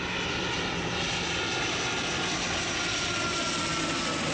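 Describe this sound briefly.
ATR 42 twin-turboprop airliner passing low overhead on landing approach: a steady drone of engines and propellers, with a whine that slowly falls in pitch as it goes by.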